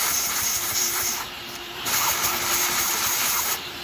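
Vacuum cleaner running, its nozzle held to a freshly tapped bolt hole in a chainsaw engine case to suck out the metal shavings from tapping. A steady rushing hiss with a faint hum underneath, dipping in level twice.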